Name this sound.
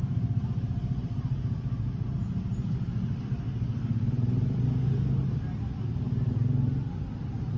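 traffic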